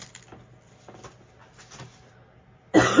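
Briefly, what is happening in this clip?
Light scattered ticks and taps from handling a roll of glittery washi tape.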